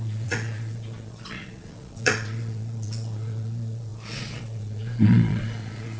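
A person eating collard greens close to the microphone: chewing and mouth sounds, with a few sharp clicks (the loudest about two seconds in) and a short low vocal sound like an 'mm' near the end, over a steady low electrical hum.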